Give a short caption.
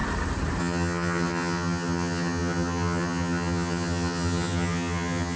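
Heavy snowplow trucks with front blades driving through snow, their engines running with a steady rumble.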